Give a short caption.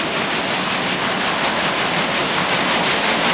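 Rushing water of a mountain waterfall.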